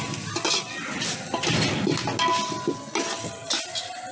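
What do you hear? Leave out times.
Metal ladle stirring masala in a large metal pot, scraping and knocking irregularly against the pot, which rings briefly after some knocks, over the sizzle of the masala frying in oil.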